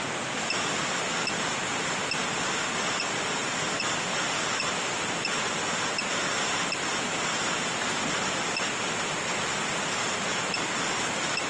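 Steady rushing of a waterfall. Short high beeps repeat over it, mostly about every three-quarters of a second.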